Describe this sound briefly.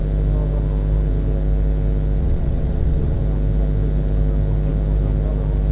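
A steady low hum that never changes, with faint crowd chatter over it.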